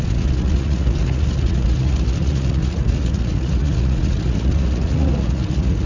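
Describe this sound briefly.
Steady road noise of a car driving on a wet road, heard from inside the cabin: a continuous low rumble with tyre hiss.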